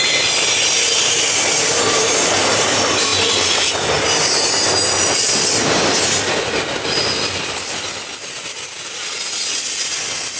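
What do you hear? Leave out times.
Double-stack intermodal well cars rolling past on the rails with a steady rumble and clatter, and high-pitched wheel squeal that comes and goes and shifts in pitch.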